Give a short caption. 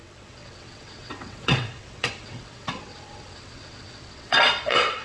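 Stainless-steel steamer tray clinking and knocking against the rim of an electric steamer as it is set in place.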